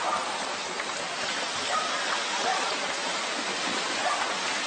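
Steady rushing, hissing water noise, like heavy rain or fast runoff, with no rise or fall.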